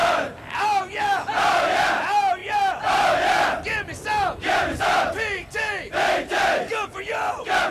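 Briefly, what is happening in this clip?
A large group of Marine recruits shouting a military cadence chant in unison, in a steady rhythm of loud syllables with the words blurred together.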